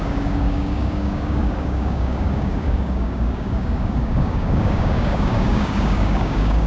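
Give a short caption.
Road traffic at a city intersection: cars and a van idling in a queue and driving past, with a steady low rumble of engines and tyres and engine hum that rises and falls as vehicles move off.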